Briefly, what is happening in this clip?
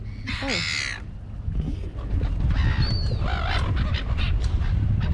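Silver gulls giving short, harsh squawking calls, a few times, over a steady low rumble of wind on the microphone.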